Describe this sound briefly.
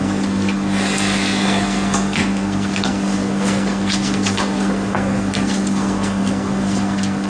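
Playing cards being handled and laid down on a tabletop: a scatter of light clicks and taps.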